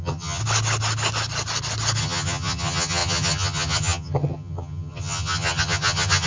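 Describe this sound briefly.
Yucca spindle spun fast back and forth between the palms in the notch of a yucca hearth board: a dry wood-on-wood rubbing made of rapid even strokes.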